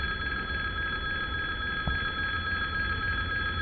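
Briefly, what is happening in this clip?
Railway level crossing warning bell ringing continuously.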